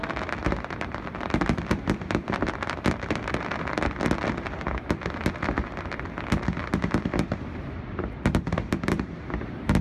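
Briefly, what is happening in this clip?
Fireworks display: aerial shells bursting in quick succession, a dense run of sharp bangs and crackles over a continuous low rumble.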